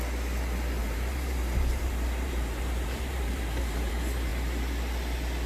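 Steady low hum with a background hiss of room tone, and a soft thump about one and a half seconds in.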